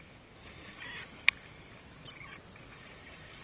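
Mallard ducklings feeding close by, with a few faint peeps over a faint steady background. One sharp click about one and a half seconds in is the loudest sound.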